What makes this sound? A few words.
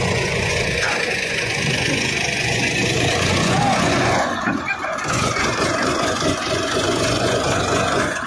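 diesel engine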